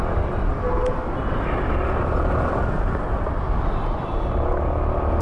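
Wind rushing over the microphone and a scooter's engine and tyres running steadily while riding through town traffic, with a brief faint higher note about half a second in.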